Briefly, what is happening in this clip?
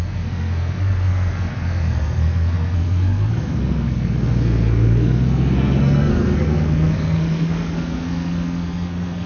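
Several luxury cars driving slowly past one after another, their engines running, with people talking around them.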